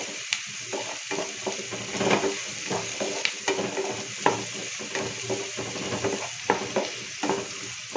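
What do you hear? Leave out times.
Chopped onions, green chillies and curry leaves sizzling in oil in a frying pan, stirred with a spatula that scrapes and taps against the pan at an irregular pace. The onions are being sautéed until they turn brown.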